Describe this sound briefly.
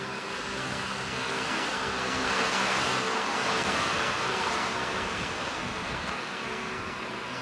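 Bombardier Talent 3 electric multiple unit approaching on the line.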